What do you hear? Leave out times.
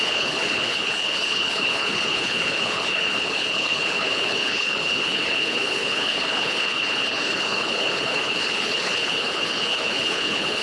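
F-16 fighter jets' turbofan engines running at ground idle: a steady high-pitched whine over a rushing hiss.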